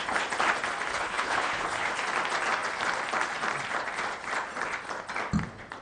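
Audience applauding steadily, then dying away near the end, with a short low thump just before it stops.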